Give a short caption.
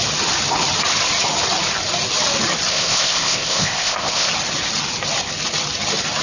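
Plastic-gloved hand tossing and squeezing a Thai salad of shredded vegetables, peanuts and pickled pork in an aluminium pot: steady wet rustling and crinkling.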